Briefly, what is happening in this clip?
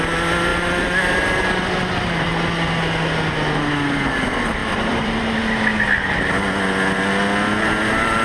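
Racing kart engine heard from on board, revving up along the straights and dropping in pitch when lifting off for the bends.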